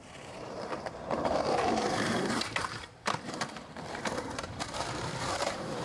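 Skateboard wheels rolling over rough pavement, growing louder, with two sharp board clacks a little over half a second apart about two and a half seconds in.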